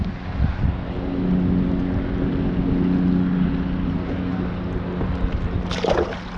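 Wind buffeting the microphone with a steady low hum underneath, then a short splash about five and a half seconds in as a small blackfish is tossed back into the water.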